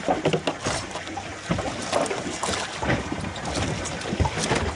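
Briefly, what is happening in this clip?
Irregular knocks, clicks and rustles of hands and a fillet knife handling gear and fish in a plastic cooler, with water sounds from the boat in the background.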